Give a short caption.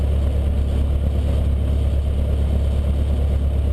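Cessna 152's four-cylinder Lycoming engine and propeller running at taxi power, heard from inside the cabin as a steady low drone.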